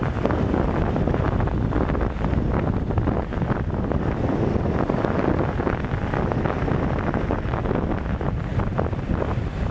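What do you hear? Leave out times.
Wind buffeting the microphone of a camera held out of a moving car's driver's window, over the car's low driving rumble.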